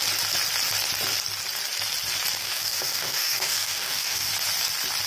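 Sliced onions sizzling in hot oil in a kadai, stirred with a wooden spatula that clicks and scrapes against the pan now and then. The onions are being fried on their way to golden brown.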